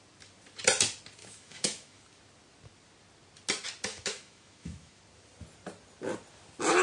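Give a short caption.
A pet crow giving short, rasping calls in a series.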